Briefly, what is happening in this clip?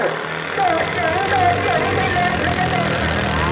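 Modified rice tractor engines running hard.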